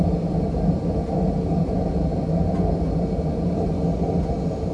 Rheinfelden, Obere Dorfstrasse - water heater
hum and rattle of a big water heater.
Rheinfelden, Germany, 13 September